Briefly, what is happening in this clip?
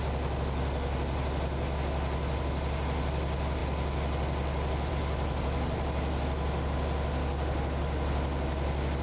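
The 779-cubic-inch Waukesha straight-six of a 1952 Oren fire truck idling loud and steady. It now keeps running on its own, the ignition fed from the generator.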